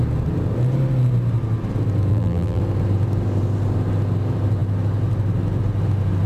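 Engine and road noise heard from inside a moving vehicle: a steady low drone whose pitch steps up about half a second in, then holds.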